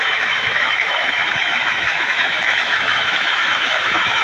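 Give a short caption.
A jet of water gushing from a pipe outlet and splashing down into a pond, a steady rushing splash.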